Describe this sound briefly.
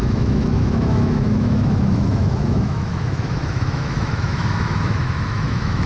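Motorcycle on the move: its engine running under a steady low rumble of wind and road noise.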